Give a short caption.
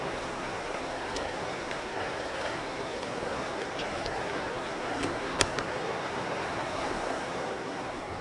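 Steady rushing of a small mountain creek running over rocks.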